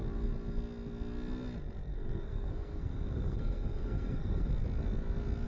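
1984 Suzuki SP250's single-cylinder four-stroke engine pulling under throttle as the front wheel is lifted, with heavy wind noise. The engine note breaks off briefly about one and a half seconds in, as for a gear change, then pulls again and climbs slowly near the end.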